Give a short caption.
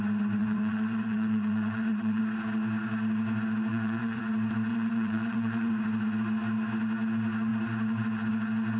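A hexacopter's six electric motors and propellers humming steadily in flight, heard from on board, holding one pitch throughout.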